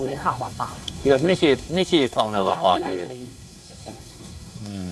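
People talking over a meal, the talk dropping off about two-thirds of the way in, with a faint sizzle from food cooking on a charcoal tabletop grill pan.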